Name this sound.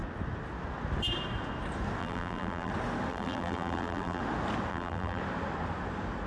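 road traffic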